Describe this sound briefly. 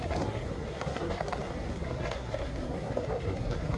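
Wind rumbling on an uncovered action-camera microphone, with the faint steady drone of a distant motorboat through most of the clip and scattered light clicks from a spinning fishing reel being cranked in.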